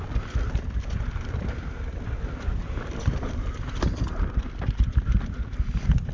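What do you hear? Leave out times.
Mountain bike descending a rough enduro trail at speed: a dense, continuous clatter of chain, frame and tyres over roots and rocks, with wind rumbling on the microphone.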